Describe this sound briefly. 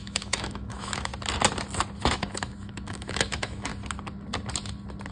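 Plastic protective film crinkling and tearing as it is peeled off a new smartphone, with scattered taps and clicks of the cardboard packaging.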